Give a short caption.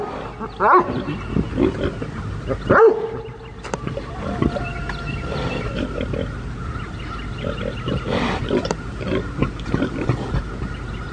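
Pigs calling, from a nursing sow and her piglets, in short, loud cries.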